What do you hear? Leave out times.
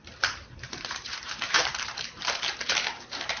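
Trading-card pack wrappers being torn open and the cards handled.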